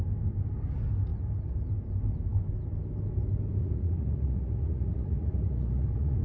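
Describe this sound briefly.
Steady low drone of engine and tyre noise inside a VW California camper van's cabin while driving, with a few faint clicks.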